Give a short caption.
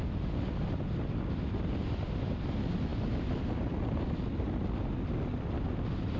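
Steady road and wind noise from a car cruising on an expressway, with wind rumbling on the microphone.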